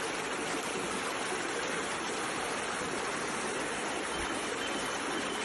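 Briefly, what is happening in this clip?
A stream running steadily.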